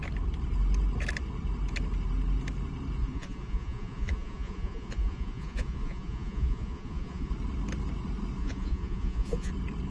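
Steady low rumble inside a parked car, with scattered small clicks and sips as a drink is drawn through a straw.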